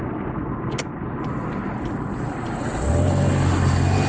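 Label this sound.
car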